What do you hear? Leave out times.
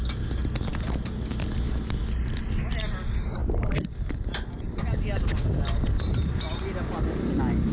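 Handling noise from a GoPro camera held in the hand: fingers rubbing and knocking right on the camera body, giving many short knocks and scrapes over a steady low rumble.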